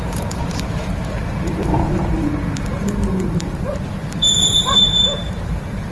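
Outdoor ambience with a low steady rumble. About four and a half seconds in, a high steady whistling tone lasts about a second.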